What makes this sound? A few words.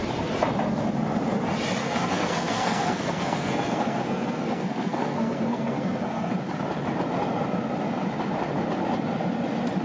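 steam train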